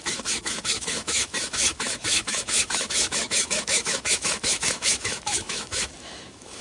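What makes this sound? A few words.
sawing wood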